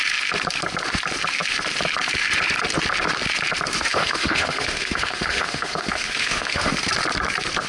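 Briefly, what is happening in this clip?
Scott Aspect 35 hardtail mountain bike riding fast down a dirt singletrack: tyres rolling over dirt and roots, with continuous rapid clattering from the bike and wind rushing over the microphone.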